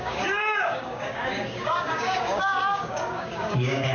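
Chatter of many people talking at once in a crowded bar, with one louder voice rising and falling in pitch about half a second in.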